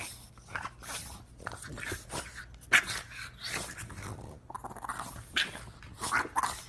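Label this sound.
dog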